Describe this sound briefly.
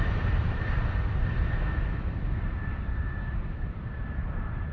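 Steady rushing wind noise on the microphone, heavy and low, fading out slowly.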